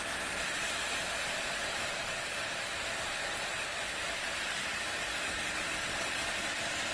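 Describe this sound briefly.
Honda XR250 single-cylinder four-stroke motorcycle engine running steadily at riding speed, mixed with steady wind and road noise; the engine note shifts slightly as it goes.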